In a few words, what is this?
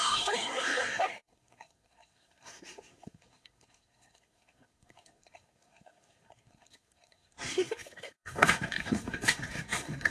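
dog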